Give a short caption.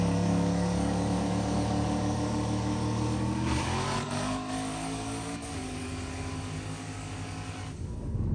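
High-horsepower pickup truck engine at full throttle in a race.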